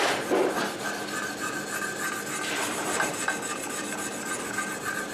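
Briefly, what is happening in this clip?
1200-grit ceramic stones of a Wicked Edge sharpener scrubbing back and forth along the edge of a Benchmade 808 Loco blade: a quiet, even rasp of ceramic on steel.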